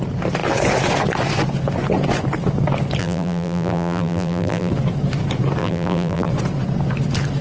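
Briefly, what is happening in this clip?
Close-miked eating sounds: soft bites and chewing of a cake with scattered small clicks.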